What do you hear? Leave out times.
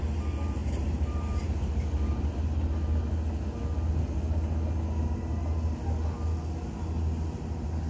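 Heavy diesel engines of a CAT 320B excavator and a Shantui DH17 bulldozer running with a deep, steady rumble.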